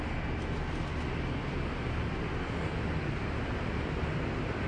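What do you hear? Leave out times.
Steady drone of an offshore supply vessel's engines and machinery heard on its own deck, with a low hum under a steady rushing noise.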